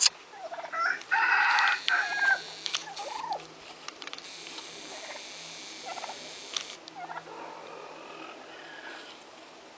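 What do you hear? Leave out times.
Farmyard poultry calling: a run of short clucking calls throughout.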